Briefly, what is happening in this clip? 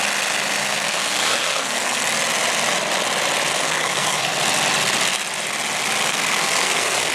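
Several demolition derby cars' engines running and revving together, with occasional crunching impacts as the cars ram each other.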